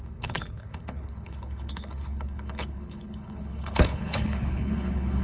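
Heavy diesel machinery engine running steadily, growing louder a little after three and a half seconds in, with sharp metallic clanks and jingling rattles; the loudest clank comes just past three and a half seconds in.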